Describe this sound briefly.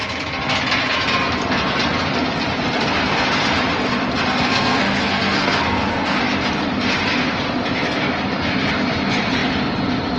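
EKO 198 almond roasting machine running: a continuous dense rattle of almonds moving over the wire-mesh conveyor belt, over a steady machine hum.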